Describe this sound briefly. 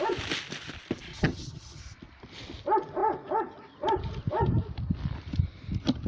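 A small dog yapping in quick runs of four or five barks, several times over, with plastic wrap crinkling as a cardboard box is handled.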